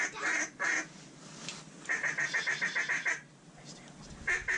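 Duck call blown in quacks: three loud quacks, then a fast run of about ten short quacks about two seconds in, and another string of quacks starting near the end.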